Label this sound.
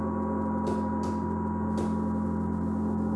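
gong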